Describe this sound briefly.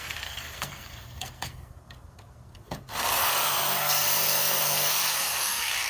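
Jigsaw cutting out the notches of a wooden stair stringer, its motor spinning up and winding down in several runs.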